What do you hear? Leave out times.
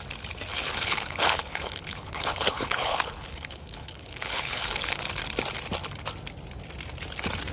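Water pouring and splashing in uneven surges, with clicks and knocks of kitchen handling.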